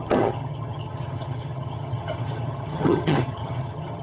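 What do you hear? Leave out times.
Hard ceramic and clay parts of a bird-bath fountain being handled and fitted together: a few sharp knocks.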